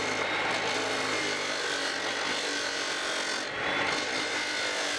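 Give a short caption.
Abrasive chop saw running at a steady high whine and grinding through metal stock as the wheel is lowered, throwing sparks.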